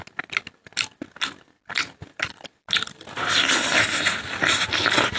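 A person chewing crunchy food close to the microphone: a few separate crisp bites, then continuous crunching from about three seconds in.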